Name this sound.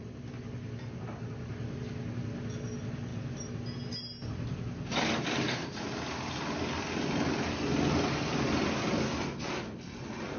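air wrench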